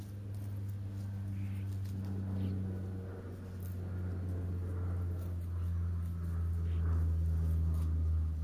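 A steady low engine hum, like a motor vehicle running nearby, its pitch dipping slightly about five and a half seconds in.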